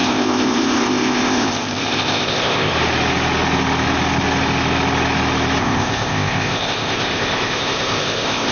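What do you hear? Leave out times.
Sonalika DI-50 tractor's diesel engine running steadily under load while pulling a rotary tiller through the soil, the tiller's blades adding a continuous churning noise.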